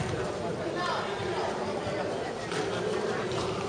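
Indistinct voices talking, with a few faint taps.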